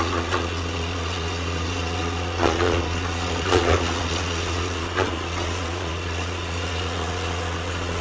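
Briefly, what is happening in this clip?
Caterpillar 320C hydraulic excavator's diesel engine idling steadily, with a few short knocks scattered through it.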